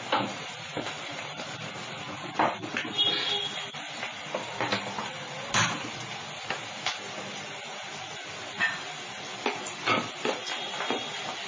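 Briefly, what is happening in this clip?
Food sizzling in a pan on a gas stove, with a metal utensil knocking and scraping against the pot from time to time as it is stirred. There are a dozen or so sharp clanks.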